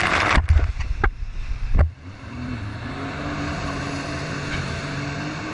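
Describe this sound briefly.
Sea-Doo personal watercraft engine revving up and down as the craft jumps ocean waves, over a constant rush of spray. Several sharp slaps from the hull hitting the water break in.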